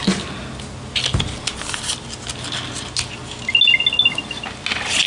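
Apple AirTag playing its short chirping start-up chime, a quick run of high beeps about three and a half seconds in, after its battery pull tab has been removed. Light clicks and plastic rustling from handling the tag and packaging come before and after it.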